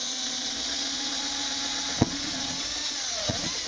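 Power drill running at speed with a 1/8-inch bit, boring a pilot hole through a door: a steady motor whine with the bit cutting. There is a sharp tick about two seconds in, the motor slows briefly and picks up again about three and a half seconds in, and it stops suddenly at the end.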